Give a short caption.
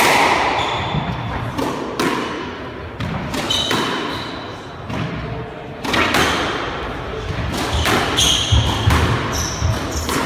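A squash rally.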